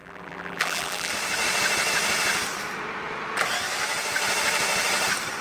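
Starter motor cranking a four-cylinder engine with its spark plugs removed, in two bursts of about two seconds each. The cranking blows leftover carburettor cleaner and loosened carbon out of the open plug holes, clearing the combustion chambers after a decarbonising soak.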